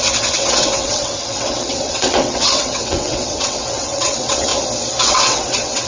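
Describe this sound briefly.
Handheld shower head spraying water onto a small table in a shower stall: a steady hiss of spray with louder splashes as the jet moves over the table.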